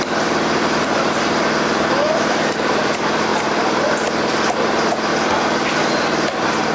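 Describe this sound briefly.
A small motor runs with a steady hum throughout. Over it come irregular sharp taps and knocks of a heavy knife striking a chopping block and scraping through the flesh and bone of a giant trevally as it is filleted.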